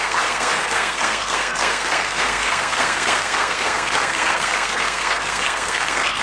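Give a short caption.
Live theatre audience applauding steadily, a dense crackle of many hands clapping, heard from an old cassette recording.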